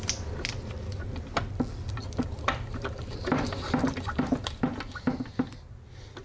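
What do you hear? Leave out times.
Light metal clicks and clinks of gears and parts shifting inside an aluminium VW transaxle case as the carrier assembly is held up and the idler gear is turned by hand to line up with the reverse gear shaft.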